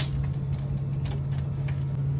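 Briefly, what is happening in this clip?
Scattered sharp clicks and taps of a screwdriver working on a removed Square D circuit breaker as its wire is unscrewed.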